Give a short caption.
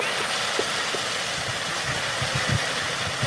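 Red chili sauce simmering in a metal wok, bubbling with small scattered pops over a steady hiss.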